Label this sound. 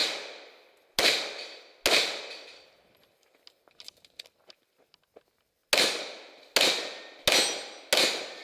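gunshots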